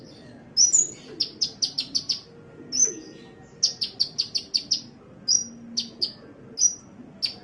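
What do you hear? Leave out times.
Sunbird ('kolibri') singing.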